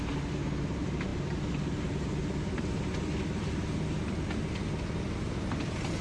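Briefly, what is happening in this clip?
Diesel engine of Pakistan Railways locomotive HBU20 running under power, heard from inside the cab, with the rumble of wheels on rail.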